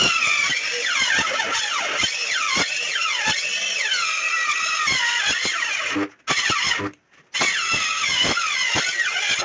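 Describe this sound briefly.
Handheld electric circular wood cutter sawing through plywood: a loud high whine whose pitch dips and recovers as the blade takes the load.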